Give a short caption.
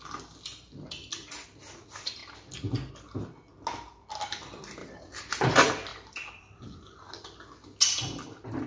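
Close-up wet eating sounds from people eating slimy okra soup and starch by hand: irregular chewing, slurping and lip-smacking, with a few sharper smacks standing out.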